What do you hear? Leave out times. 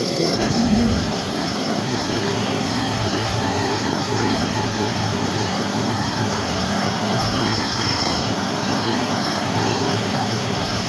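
Cummins KTA50 G8 V16 turbocharged diesel generator set running steadily.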